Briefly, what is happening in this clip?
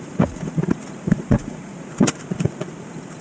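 Wooden frame parts knocking and clattering on a workbench while pine table frames are handled and fitted together.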